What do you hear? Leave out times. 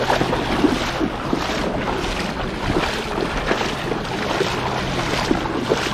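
Footsteps splashing through ankle-deep seawater at a regular walking pace, with wind buffeting the microphone.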